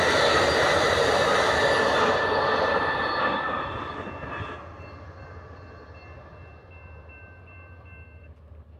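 Amtrak Southwest Chief passenger train's bi-level cars rushing past at speed on the rails, loud for about four seconds, then fading fast as the train pulls away. A faint steady high whine lingers for a few seconds as it dies away.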